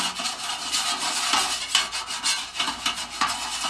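Metal spatula scraping back and forth across a flat-top griddle, spreading a thin film of oil, in repeated strokes about two a second.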